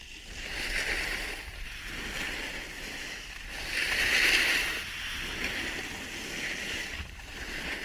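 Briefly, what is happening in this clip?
Edges carving over packed snow on a groomed run.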